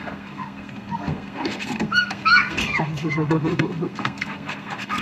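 Very young standard poodle puppies, about two and a half weeks old, whimpering and squeaking: a string of short, high calls that rise and fall in pitch.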